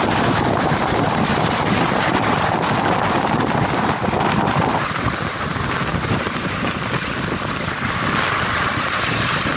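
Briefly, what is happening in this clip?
Small surf washing up the sand, with wind buffeting the microphone.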